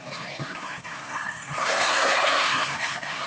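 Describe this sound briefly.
A passage of a recorded sound-art piece played over a video call: a faint low murmur.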